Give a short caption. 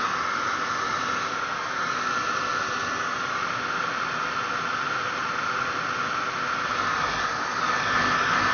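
Hair dryer running steadily.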